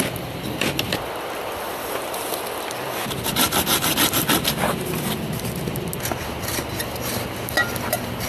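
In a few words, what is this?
knife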